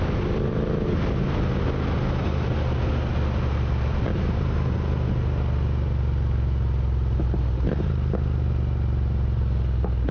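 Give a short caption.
Triumph Speed Twin 1200's parallel-twin engine under way: a steady low drone at cruising speed.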